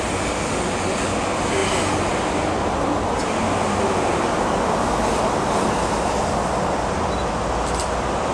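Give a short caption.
SS8 electric locomotive and its passenger coaches running over curved track: a steady rumble of wheels on rail.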